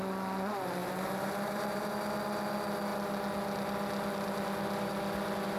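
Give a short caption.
DJI Phantom 2 quadcopter's motors and propellers running with a steady, even hum, picked up close by the camera on board the drone.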